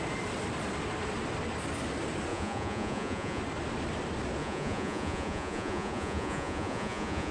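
Broad-gauge container freight wagons rolling past close by: a loud, steady rumble and rattle of wheels on the rails that does not let up.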